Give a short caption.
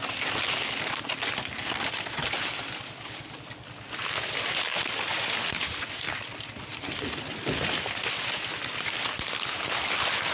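Dry palm fronds and leaf litter rustling and crackling as someone forces through a thicket, with sharp snaps and knocks from stems being broken and cut with a knife.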